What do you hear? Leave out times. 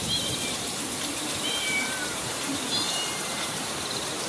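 A cat mewing.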